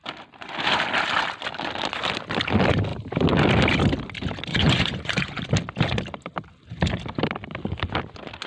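Woven plastic sack rustling and crinkling loudly as it is held open and handled right at the microphone, a dense run of crackles that pauses briefly about two and a half and six and a half seconds in.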